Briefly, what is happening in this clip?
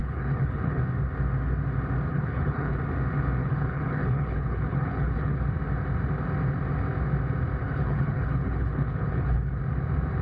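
The ICP Bingo ultralight's engine and propeller droning steadily in flight, heard from inside the cockpit.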